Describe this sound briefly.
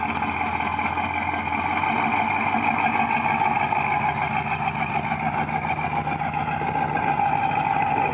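Chevrolet Camaro's engine running steadily as the car drives off, its note fading as it moves away.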